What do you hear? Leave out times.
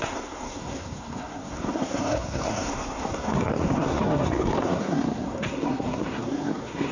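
Hiss and scrape of riding down a groomed snow slope, with wind buffeting the microphone.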